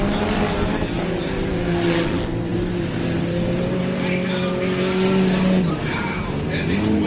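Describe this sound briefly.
Several racing cars' engines running and revving together, their pitch rising and falling with the throttle.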